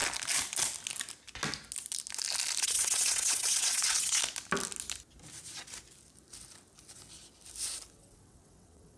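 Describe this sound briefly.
Paper and plastic packaging rustling and crinkling as parts are pulled from a small cardboard box and unwrapped. Sharp crackles come in quick succession.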